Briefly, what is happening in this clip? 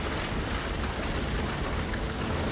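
Steady loud rushing noise of wind on the microphone over the low hum of heavy diesel recovery-truck engines running.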